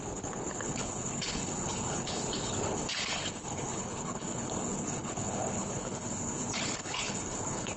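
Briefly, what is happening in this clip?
Crickets chirring in one continuous high-pitched drone, with a few short sharp knocks scattered through it.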